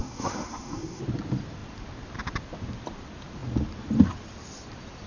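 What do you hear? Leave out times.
Knocks and clicks from a small paddle boat on a river: scattered sharp clicks and low knocks of paddle and hull handling.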